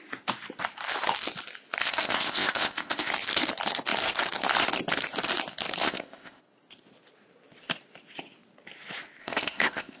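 Trading-card pack wrapper being crinkled and torn for about six seconds, then softer scattered rustling as the cards are handled.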